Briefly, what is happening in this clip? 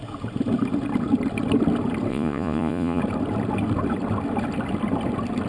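Scuba diver breathing through a regulator underwater.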